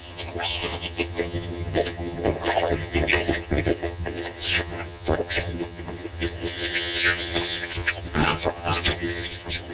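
Close-miked biting and chewing of a thin, crisp cauliflower-crust pizza slice, with irregular crunches from the crust throughout.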